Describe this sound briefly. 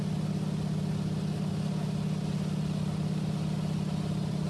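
Single-engine floatplane's piston engine and propeller, heard from inside the cabin, running steadily at flying power as a loud, even drone.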